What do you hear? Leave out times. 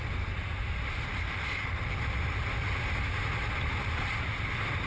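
Wind rushing over a camera microphone under an open parachute canopy in flight: a steady, rumbling noise that swells and eases slowly.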